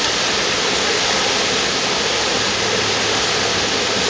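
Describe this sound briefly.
Water jets of a lit fountain spraying and splashing back into the pool, a steady rushing hiss of falling water.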